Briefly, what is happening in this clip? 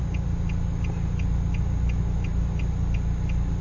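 Car engine idling with a steady low rumble inside the cabin.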